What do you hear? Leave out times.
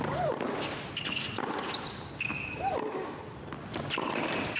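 Tennis rally on a hard court.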